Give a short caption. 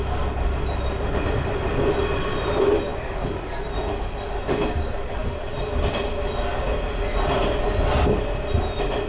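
Single-car diesel railcar running along single track, heard from inside the car: a steady engine drone and rumble, with the wheels clicking over rail joints.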